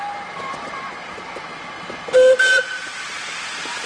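Steam locomotive whistle giving two short blasts a little past halfway, over the steady running noise of a miniature steam locomotive passing close by.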